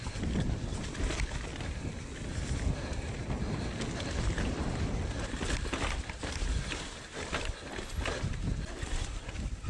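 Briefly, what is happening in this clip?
Electric mountain bike descending a dirt trail covered in dry leaves: wind buffeting the microphone over the rolling noise of the tyres, with frequent sharp clicks and rattles as the bike runs over bumps.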